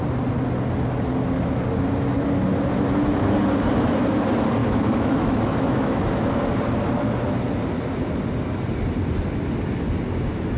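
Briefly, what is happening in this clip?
Polish EP07 electric locomotive hauling a passenger train into the platform and past at close range: a steady low hum and rolling rumble.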